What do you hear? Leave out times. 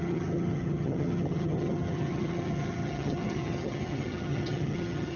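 A ship's machinery running steadily, giving a constant hum over wind noise on the microphone.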